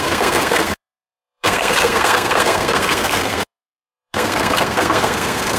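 Coloured pencil scratching rapidly back and forth on a bare wooden panel in fast scribbling strokes. The sound comes in three stretches, cut off twice by short dead silences.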